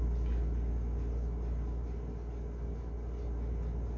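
Steady low hum with an even hiss: room tone, with no clear event standing out.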